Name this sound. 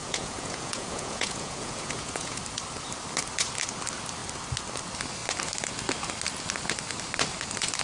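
campfire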